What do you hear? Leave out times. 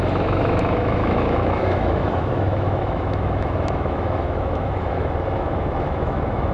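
Motorcycle engine running steadily under way, mixed with wind rushing over the helmet microphone.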